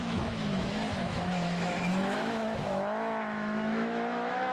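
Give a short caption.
Rally car engines at full throttle, one car after another: a BMW E30 3 Series, a Porsche 911 and a Nissan 350Z. The engines rev up through the gears with a drop at each shift, and rev and fall again when the drivers lift for corners.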